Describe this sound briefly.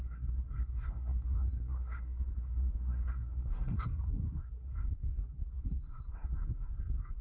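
A flock of Canada geese honking and calling, many overlapping calls close by, over a steady low rumble.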